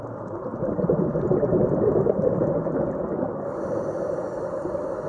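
Scuba diver breathing through a regulator underwater: a long burble of exhaled bubbles, loudest from about a half to two and a half seconds in, then a hissing inhale about three and a half seconds in.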